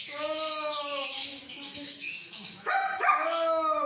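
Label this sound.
dog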